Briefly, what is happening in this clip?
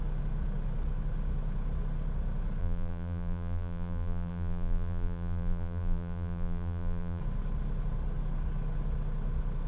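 Straight-piped Cummins diesel of a Peterbilt 379 semi idling steadily.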